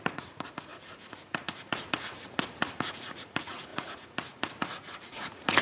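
Chalk writing on a blackboard: faint, irregular taps and short scrapes as words are written.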